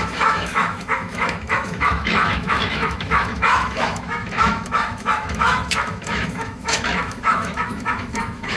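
Pit bull puppy barking over and over in short, high yaps, about two a second.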